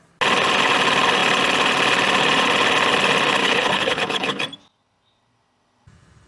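Homemade PVC scroll saw clicked on, its small DC motor driving the blade up and down in a loud, steady run with a fast even rhythm. The run lasts about four seconds and cuts off suddenly when it is switched off.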